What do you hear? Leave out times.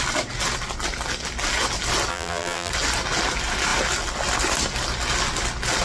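A bag rustling and crinkling as it is handled and opened.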